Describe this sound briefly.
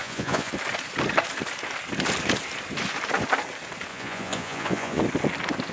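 A YT Tues CF downhill mountain bike riding down a forest trail. Its tyres crackle over dry leaves and dirt, and the bike rattles steadily, with frequent sharp knocks as it goes over roots and stones.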